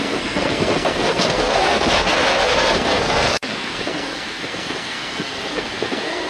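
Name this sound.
wind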